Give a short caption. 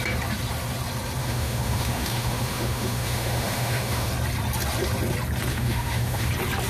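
Tap water running into a sink, with scattered knocks and clatters on top.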